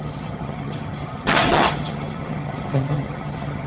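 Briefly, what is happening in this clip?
Refrigerator-freezer door and containers being handled as a cup of shaved ice is put away. Scattered knocks and bumps.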